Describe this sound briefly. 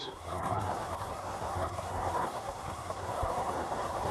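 Steady rushing in-flight noise inside a KC-135 Stratotanker's boom operator pod.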